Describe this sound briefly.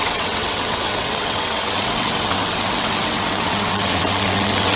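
Large truck engine idling steadily.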